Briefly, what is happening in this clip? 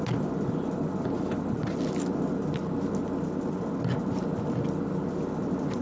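Santoku knife tip knocking on a cutting board while scoring raw pork cutlets.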